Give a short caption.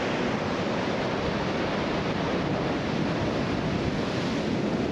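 Rough sea surf breaking and washing against a concrete seawall and its steps, a loud continuous wash with wind buffeting the microphone.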